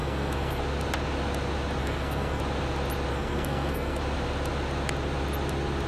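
Cessna 172's piston engine and propeller droning steadily in flight, heard inside the cabin. Two faint clicks come through, about a second in and again near the end.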